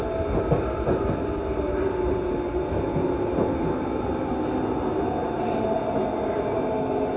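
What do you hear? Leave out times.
Yokohama Municipal Subway 3000A subway train with Mitsubishi GTO-VVVF control running between stations, heard inside the passenger car.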